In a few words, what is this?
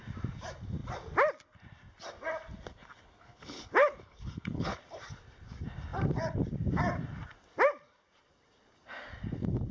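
dog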